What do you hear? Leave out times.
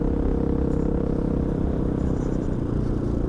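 Hawk DLX 250 motorcycle's single-cylinder engine running at a steady cruise on a sandy dirt road.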